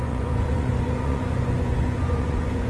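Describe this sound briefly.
Heavy road-construction machinery running loudly at a cold-milling job.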